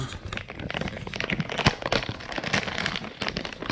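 Clear plastic parts bag crinkling and crackling as it is handled and opened, in a quick irregular run of sharp rustles.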